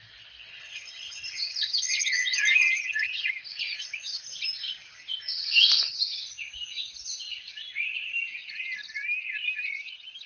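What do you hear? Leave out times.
Many small birds chirping and singing together in a dense, busy chorus of high chirps, with a few sharp clicks here and there.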